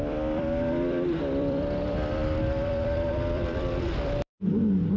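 Bajaj Pulsar RS200's single-cylinder engine pulling under acceleration, its pitch rising steadily, dropping once at a gear change about a second in, then climbing again, over a rush of wind. The sound cuts out briefly near the end.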